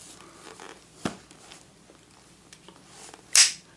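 A folding pocketknife's blade snapping open into place with one sharp click, about three and a half seconds in. Before it there is near silence, apart from a faint short sound about a second in.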